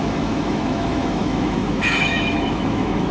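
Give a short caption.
Napkin paper slitting and cutting machine running.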